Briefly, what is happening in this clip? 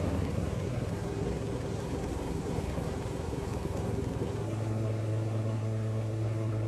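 innoQ semi-automatic washing machine running.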